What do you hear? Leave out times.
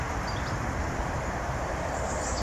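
Shallow stream running steadily over stones, with small birds chirping now and then high above the water sound.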